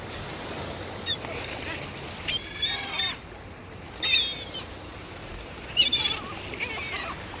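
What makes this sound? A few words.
bird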